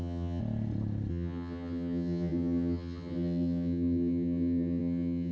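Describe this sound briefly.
SSR 125 pit bike's small single-cylinder four-stroke engine running hard on a hill climb.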